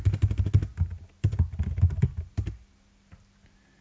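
Fast typing on a computer keyboard: a quick run of keystrokes, a brief pause, a second run, then the typing stops a little under three seconds in.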